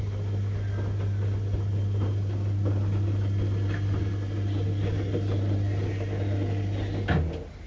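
A steady low hum with faint clicks and rustles over it, cutting off suddenly with a click near the end.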